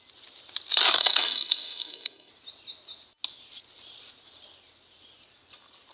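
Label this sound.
foliage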